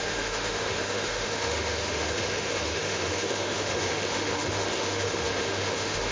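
Veal cubes and onions frying in oil in a large pot: a steady sizzle.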